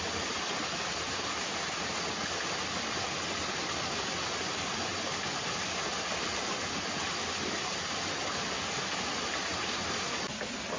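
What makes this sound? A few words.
waterfall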